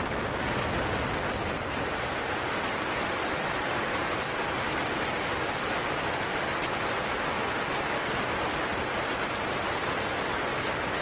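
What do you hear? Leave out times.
Steady rain falling, with a few faint drop ticks.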